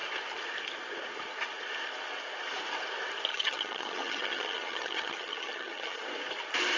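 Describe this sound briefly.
Water lapping and sloshing around sea kayaks as they paddle, with a few light clicks.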